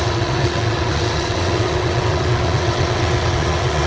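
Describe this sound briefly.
Coal train's hopper cars rolling past: a steady rumble of steel wheels on rail, with a few thin, steady whining tones above it.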